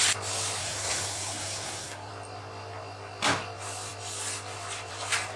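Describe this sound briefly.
Hand sanding a primed wooden drawer front with a 400-grit sanding block, in bursts of quick back-and-forth strokes, to smooth it between primer coats.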